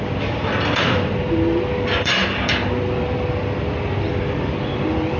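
Three sharp metallic clanks: a loud one about half a second in, then two more close together about a second later, the first with a short ringing tail.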